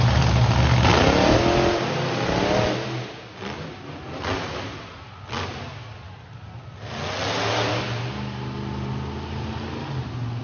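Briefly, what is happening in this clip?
Monster truck engines revving up and down again and again over a low idling rumble, the revs rising and falling in pitch.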